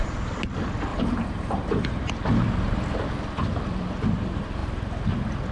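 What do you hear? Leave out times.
Wind buffeting the microphone over sloshing water, with a few sharp clicks.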